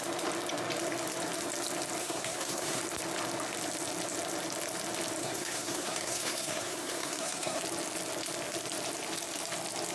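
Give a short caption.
Dried anchovies and a lumpia frying in hot oil in a nonstick pan: a steady sizzle full of fine crackles, with a steady hum underneath.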